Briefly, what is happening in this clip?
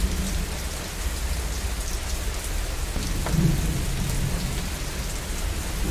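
Steady heavy rain.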